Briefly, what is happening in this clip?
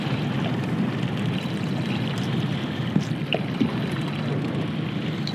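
Small outboard kicker motor running steadily at trolling speed, with water washing behind the boat's stern. A few faint clicks come and go.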